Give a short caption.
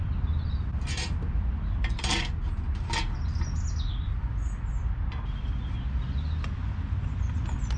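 Steady low rumble of road traffic on the surrounding roundabout.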